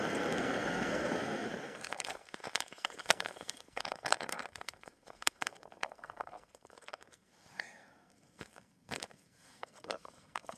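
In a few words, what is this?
gas stove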